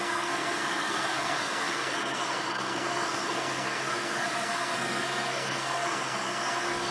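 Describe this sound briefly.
Hoover Elite 350 upright vacuum cleaner, fitted with a higher-performance 7-amp motor, running steadily as its red-bristle brush roll is pushed back and forth over carpet.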